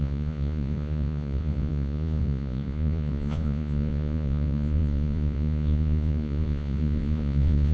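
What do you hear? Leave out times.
Steady low rumble of outdoor background noise, with no distinct calls or other events standing out.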